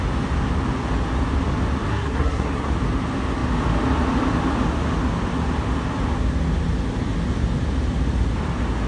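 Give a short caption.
Interior running noise of a Sydney Trains K-set double-deck electric train at speed, heard from inside the carriage: a steady rumble of wheels on rail with a faint hum.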